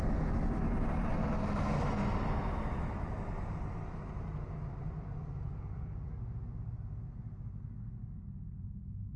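Street traffic noise: a passing vehicle, loudest about one and a half seconds in, then fading away and growing duller, over a steady low rumble.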